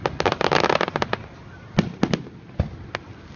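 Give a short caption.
Aerial fireworks bursting: single sharp bangs.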